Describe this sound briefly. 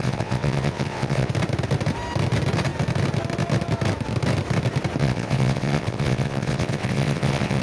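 Kerala temple-festival fireworks (vedikettu) in full barrage: a dense, unbroken volley of cracker bursts firing rapidly and continuously.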